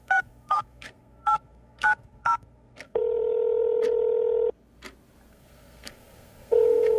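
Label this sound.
telephone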